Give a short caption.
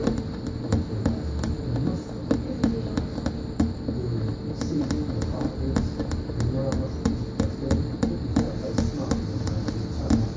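Irregular small clicks and taps, many in quick succession, from hand tools at work on a repair bench, over a steady hum.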